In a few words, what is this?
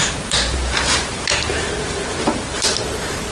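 ratchet wrench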